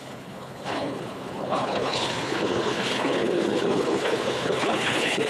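Steam locomotive passing close by, growing steadily louder as it nears, with a run of knocks and clanks from its wheels and running gear.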